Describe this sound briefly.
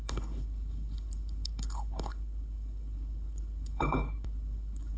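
Wooden spoon scooping basil pesto out of a glass jar and onto spaghetti in a ceramic bowl.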